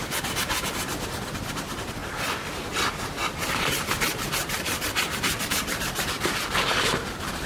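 Paper kitchen towel rubbing over a small glass display pane: a faint, uneven run of scratchy wiping strokes, a few of them louder.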